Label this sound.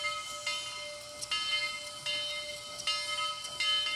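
steam locomotive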